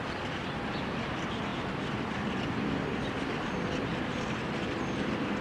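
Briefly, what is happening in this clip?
Steady, loud rushing noise with a faint hum under it, unchanging throughout.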